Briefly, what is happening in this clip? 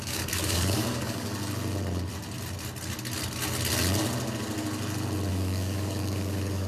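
A 2019 Dodge Charger Scat Pack's 392 (6.4-litre) HEMI V8 cold-starting. After a few light clicks.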